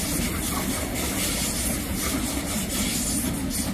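Alstom electric commuter train passing close by, its wheels rumbling and clacking over the track in a steady, loud run.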